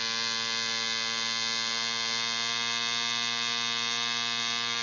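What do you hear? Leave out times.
1949 ED Mk IV 3.46 cc model diesel engine running flat out on a test stand, turning a 12x4 wooden propeller at a steady 7,200–7,300 rpm, running a bit overcompressed.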